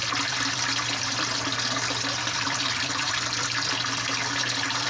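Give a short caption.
Water pouring steadily out of a bell siphon's PVC elbow drain and splashing into an aquaponics fish tank: the siphon has just kicked in and is draining the grow bed. A steady low hum runs underneath.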